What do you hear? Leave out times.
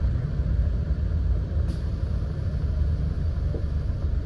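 Scania N94UD double-decker bus on the move, heard from inside: its diesel engine and the road noise make a steady low rumble.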